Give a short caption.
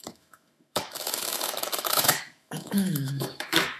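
A deck of tarot cards being riffle-shuffled on a table mat.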